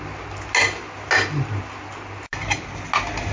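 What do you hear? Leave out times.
A metal spoon clinking and tapping against ceramic bowls and a plate about a dozen times as food is scooped and stirred.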